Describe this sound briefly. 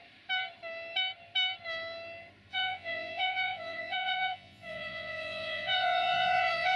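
Air horn of CFR diesel locomotive 64-0989-5 sounding a long run of short toots in quick rhythmic patterns, a horn show by the driver.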